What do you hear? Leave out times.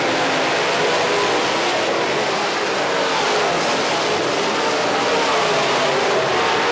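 A field of dirt-track modified race cars running at speed, several engines together in a steady mix whose pitch wavers up and down as the cars circle the track.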